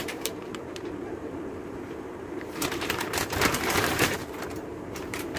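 Chicken tikka pieces tipped out of a plastic bag onto a plate: the bag crinkles and the pieces drop and knock against the plate, loudest in the middle, with a few light clicks before and after.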